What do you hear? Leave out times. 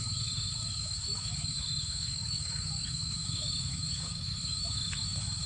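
Insects calling in a steady high-pitched drone over a low rumble.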